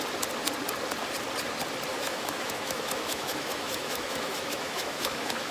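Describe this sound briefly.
HELLE Eggen knife blade shaving thin curls down a wooden stick to build a feather stick: a quick, irregular run of short, light scraping strokes.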